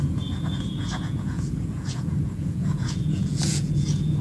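Pen scratching on notebook paper as a word is handwritten: faint, short, irregular strokes over a steady low hum.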